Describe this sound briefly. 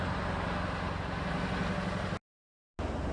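Road traffic passing on a busy road: a steady rush of tyres with a deep engine hum.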